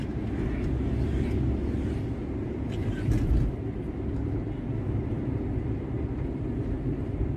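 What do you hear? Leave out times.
Toyota manual car heard from inside the cabin: steady engine and road rumble while cruising in fourth gear just after the upshift.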